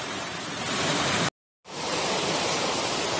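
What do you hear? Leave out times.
Waterfall making a steady, loud rushing noise.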